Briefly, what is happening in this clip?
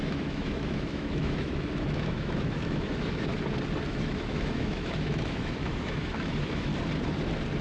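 Car driving along a dirt track, heard from inside the cabin: a steady rumble of the tyres on the rough surface, with many small crackles of grit and stones.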